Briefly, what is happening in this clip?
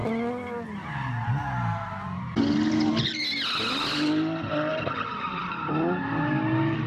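Drift cars' engines revving up and down repeatedly as they slide through the corners, with tyres squealing and skidding on the tarmac.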